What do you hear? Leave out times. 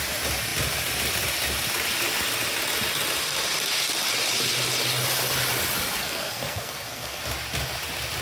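Hornby Class 101 three-car model train running around its track.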